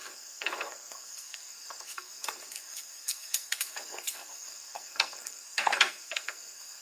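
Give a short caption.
A steady, high insect chorus of crickets or cicadas.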